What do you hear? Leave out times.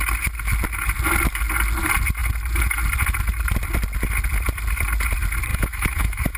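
Constant low wind rumble buffeting a bike-mounted camera's microphone on a fast mountain-bike descent, over a dense run of rattles and knocks from the bike bouncing over a rocky dirt trail.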